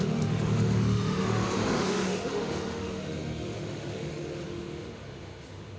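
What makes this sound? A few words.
vehicle engine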